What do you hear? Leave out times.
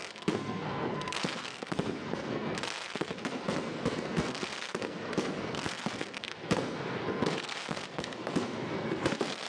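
Fireworks display: aerial shells bursting in a rapid, continuous barrage of bangs.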